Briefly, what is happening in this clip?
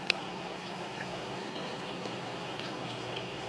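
Reef aquarium's filters and pumps running: a steady trickle of water over a low, steady pump hum.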